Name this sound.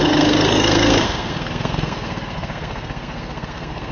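go-kart engine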